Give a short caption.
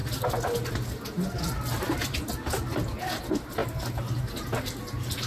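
Garden hose spraying water onto a motorcycle, with scattered small clicks and knocks. A steady low hum sits under it, and birds call in the background.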